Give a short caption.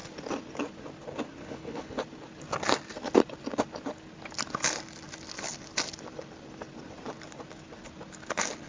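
Close-miked eating sounds of a person chewing whole-wheat bread with jam: irregular wet mouth clicks and smacks, with finger licking.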